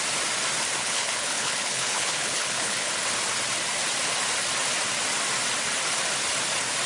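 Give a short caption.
Small waterfall pouring over granite into a rock pool.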